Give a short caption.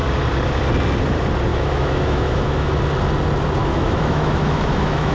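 Steady road and traffic noise of a vehicle driving.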